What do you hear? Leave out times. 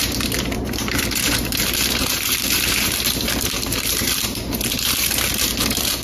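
Plastic papad packet filled with batter crinkling and rustling in the hands as a rubber band is wound around its open end to tie it shut.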